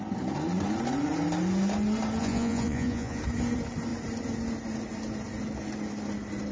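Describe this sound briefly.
Kunray 3000 W, 72 V brushless motor of an electric go-kart whining as the kart accelerates from a standstill, over road and drivetrain rumble.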